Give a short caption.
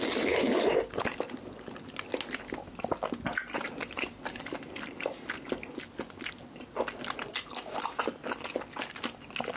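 Close-miked eating of malatang soup: wet chewing and mouth clicks throughout.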